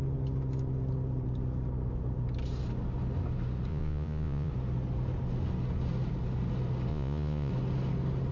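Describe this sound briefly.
Car driving, heard from inside the cabin.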